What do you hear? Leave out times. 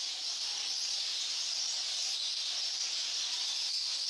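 Several domestic canaries singing at once, a continuous high-pitched chorus.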